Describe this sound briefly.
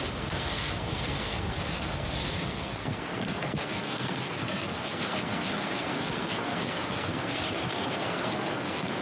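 #0000 steel wool scrubbing a teak tabletop wet with mineral spirits.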